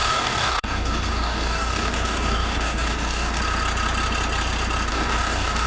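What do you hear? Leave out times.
Belarus T-40 tractor's air-cooled diesel engine idling steadily.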